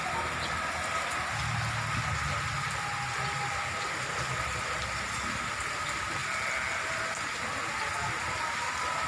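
Heavy rain falling steadily, pattering on surfaces.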